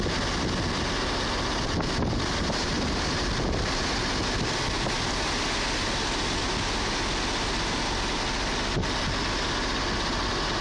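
Blizzard wind blowing across the microphone, a steady rushing noise, with vehicle engines idling beneath it.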